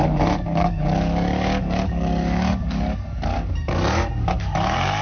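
ATV engine revving hard in repeated rising and falling bursts as its tires spin through thick mud, climbing out of a mud pit under heavy load, with scattered knocks and clatter.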